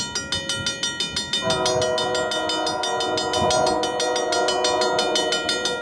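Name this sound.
train horn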